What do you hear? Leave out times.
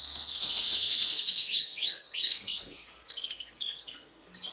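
Female Border canary singing: phrases of rapid high chirps and trills.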